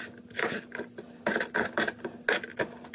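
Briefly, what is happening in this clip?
Chinese cleaver chopping shallots on a wooden cutting board.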